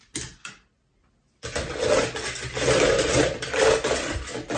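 Die-cast toy cars clattering against each other and a plastic mixing bowl as they are stirred around, a dense jumble of metal clicks that starts suddenly about one and a half seconds in.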